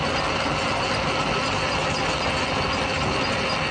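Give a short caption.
Stone crusher machinery running steadily.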